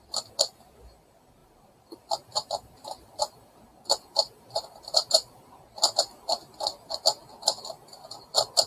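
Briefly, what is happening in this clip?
Megaminx being turned at speed: bursts of quick plastic clicking and clacking from the twisting faces, with short pauses between bursts.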